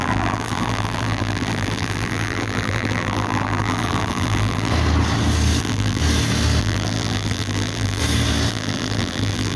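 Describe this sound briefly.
Honda GX35 four-stroke brush cutter running as it cuts roadside grass, its note swelling and easing with each sweep.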